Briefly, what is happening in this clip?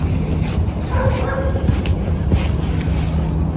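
Footsteps on a paved path over a low steady rumble.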